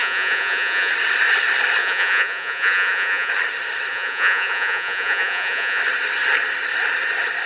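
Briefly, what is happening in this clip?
Motorbike being ridden.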